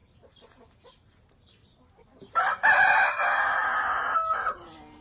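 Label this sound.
chicken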